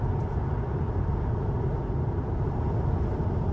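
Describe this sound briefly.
Steady tyre and wind noise inside a Tesla's cabin at highway speed, about 65–70 mph, a low even rumble with no engine note.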